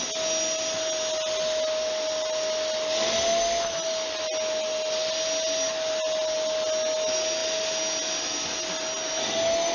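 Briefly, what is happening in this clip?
Canister vacuum cleaner running steadily, a rushing hiss of suction with a constant motor whine.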